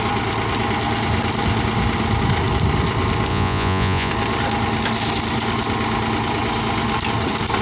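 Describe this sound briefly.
Sonalika DI 42 tractor's diesel engine running steadily as it drives the hydraulics of a backhoe attachment digging and loading soil. Occasional short knocks come from the backhoe working.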